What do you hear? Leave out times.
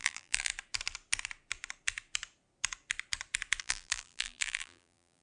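Tofu60 mechanical keyboard with Cherry MX Black linear switches and GMK keycaps being typed on: four runs of very fast, dense typing.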